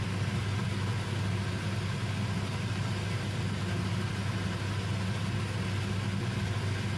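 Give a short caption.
A steady low hum runs over a pot of beetroot soup simmering on the stove, with a few light metal clinks of the ladle and pot lid.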